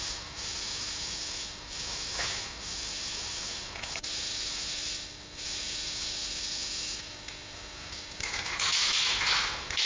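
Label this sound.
spray can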